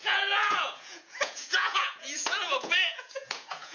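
Three sharp smacks about a second apart as a long padded bat strikes a person, over loud shouting and laughing voices.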